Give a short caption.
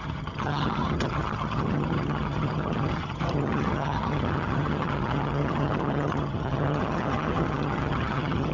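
Mountain bike descending fast over rocky dirt singletrack: wind rushing over the microphone and tyres rolling on loose dirt and rock, with frequent rattles and knocks as the bike hits rocks.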